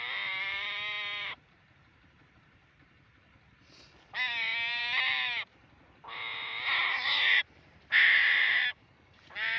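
An animal's loud, wavering cries, five in a row, each lasting about a second, with short quiet gaps between them.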